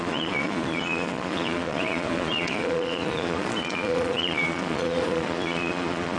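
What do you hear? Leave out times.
Steady outdoor background hum with songbirds chirping.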